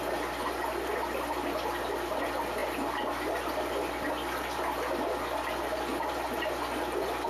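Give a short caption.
Aquarium water running and bubbling steadily, with a dense crackle of small pops throughout.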